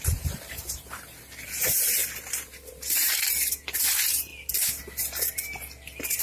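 Irregular rustling swishes, about one a second, as leaves and stems of dense porang plants brush past someone walking through the plot.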